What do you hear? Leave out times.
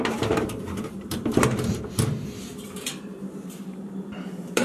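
Sheet-metal furnace access panel being handled and fitted back into place, clattering and knocking in a run of irregular hits.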